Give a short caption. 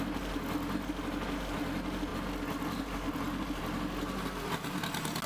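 Turbocharged Honda K-series engine running at a steady note.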